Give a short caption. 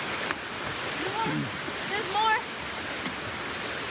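Rapids of a rocky river rushing steadily: an even, unbroken water noise.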